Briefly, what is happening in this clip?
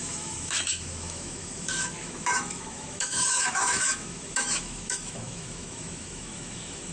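A spatula stirring and tossing shredded cabbage with small prawns in a karahi, scraping and knocking against the pan at irregular intervals.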